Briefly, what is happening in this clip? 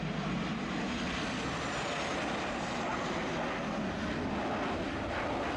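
Boeing 737 airliner's jet engines running steadily as it lands and rolls out along the runway.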